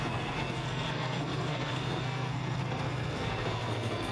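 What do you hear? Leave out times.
TransPennine Express Class 68 diesel-electric locomotive propelling a rake of coaches through the station. A steady diesel engine hum runs under wheel and rail noise.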